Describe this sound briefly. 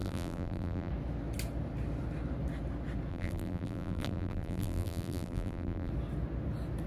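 Scattered light clicks and scrapes of a dog's claws and a stick on brick paving, over a steady low rumble.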